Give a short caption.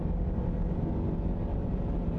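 Snowmobile engine running steadily as the sled cruises along a trail, with a deep rumble underneath. The engine note holds nearly even, shifting only slightly in pitch now and then.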